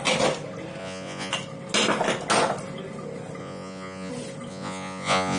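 Pressure cooker lid being twisted free and lifted off once the pressure has gone down, giving a few sharp metal clanks and scrapes; the loudest two come a little after two seconds in.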